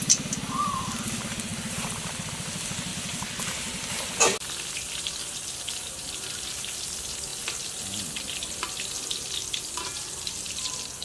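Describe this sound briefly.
Wontons deep-frying in hot oil in a wok.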